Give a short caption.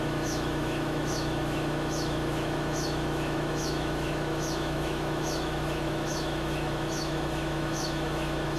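HTS DC induction heating machine running: the electric drive motor spins the aluminium billet in the superconducting magnet's field, with a loud, steady hum of several fixed tones.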